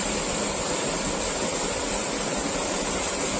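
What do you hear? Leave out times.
Mountain waterfall pouring into a rock pool: a steady rush of falling water.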